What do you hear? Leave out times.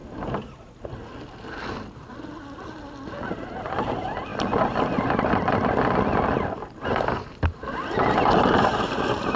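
Scale RC crawler truck's electric motor and gearbox whining, the pitch rising and falling with the throttle, as it climbs over a log, with scrapes and knocks from the tyres and chassis on wood and leaf litter.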